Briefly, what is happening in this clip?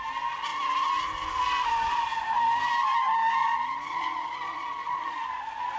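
Tyres of a Cadillac ATS-V screeching without a break as the car spins donuts: one steady, high squeal. Underneath it the engine revs rise and fall over and over.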